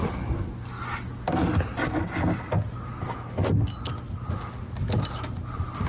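Irregular clicks and knocks of a hand nut driver working the 7 mm bolts under the door pull of a Chevy S-10's plastic door panel, the loudest a little under three and a half seconds in.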